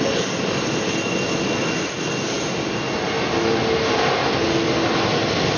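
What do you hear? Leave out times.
Four turbofan engines of a Boeing 747-400D jumbo jet running at takeoff thrust: a steady, continuous jet noise through the takeoff roll, liftoff and initial climb.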